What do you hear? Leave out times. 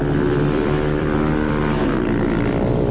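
Small motorcycle engines of pit bikes and Honda Groms revving up and down as they lap the track, the pitch rising and falling through the gears.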